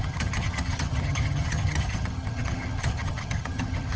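Stylus writing by hand on a tablet screen: faint, irregular light taps and clicks with dull knocks, about three a second.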